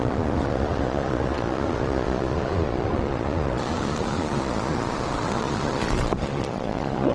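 Steady rush of a fast-flowing river, an even hiss of moving water, with a few faint clicks about six seconds in.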